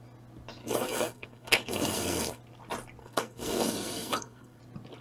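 Sucking and slurping fruit jelly straight out of a plastic cup: three longer wet slurps with short clicks in between.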